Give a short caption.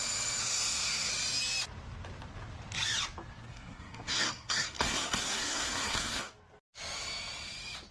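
Power drill running in several bursts.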